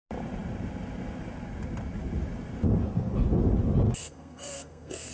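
A low rumbling noise that starts suddenly, swells louder about two and a half seconds in and drops away; a voice follows briefly near the end.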